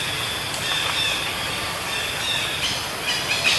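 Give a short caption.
Forest ambience: small birds chirping over a steady high hiss.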